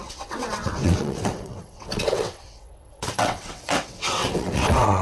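A metal spatula knocking and scraping against a frying pan as a pancake is turned over: a few separate clacks, the loudest near the end.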